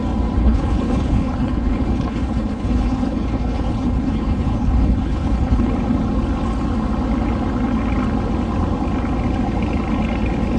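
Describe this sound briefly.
Motorboat engine running steadily, a continuous hum of even tones over a low rumble.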